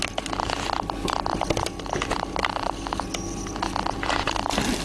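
Chicken pieces being pressed and turned in dry breadcrumbs: a crisp crackling made of many small irregular clicks.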